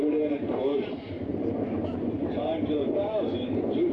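Indistinct men's voices talking and calling out, too unclear to make out words, over a steady background of noise.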